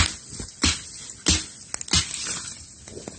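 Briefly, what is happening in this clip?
Wood campfire crackling and hissing.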